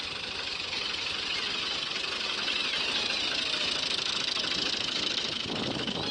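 New Holland 480 tractor's three-cylinder diesel engine running as the tractor drives over a field. It grows louder and fuller near the end as the tractor passes close by.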